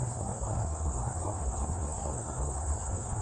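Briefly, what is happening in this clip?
Steady high-pitched insect chorus, a continuous chirring that never breaks, over a low rumble.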